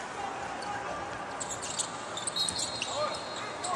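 Hall sound of a basketball court between plays: a steady low background of voices in the gym, with a short high squeak and players' calls in the last second or so.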